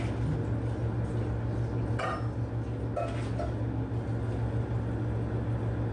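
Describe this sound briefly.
A few short metallic clinks of kitchenware.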